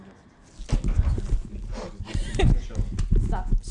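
A person's voice speaking, mixed with several sharp clicks or knocks, starting about a second in after a near-quiet opening.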